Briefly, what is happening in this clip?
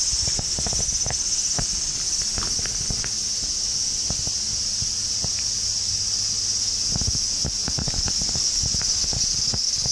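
Steady, high-pitched chorus of singing insects.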